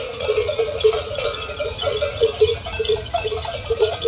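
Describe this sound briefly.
Bells on a grazing flock of sheep clinking and clanking continuously, many small overlapping rings.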